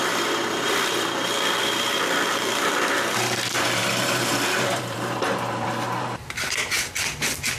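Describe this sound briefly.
Hand sanding the edges of a small pine 2x4 block.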